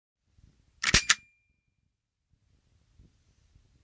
Pistol dry fire
Shooting my airsoft pistol while empty.
Dry-fire, Gun, Pistol